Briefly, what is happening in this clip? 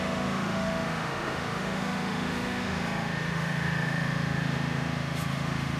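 Steady mechanical drone with a low hum, slowly growing quieter.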